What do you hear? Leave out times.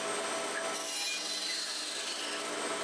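Bandsaw cutting into a cedar 4x4 leg, clearing the bulk of the waste from a bridle-joint mortise. It is a steady sawing hiss over a faint hum from the saw.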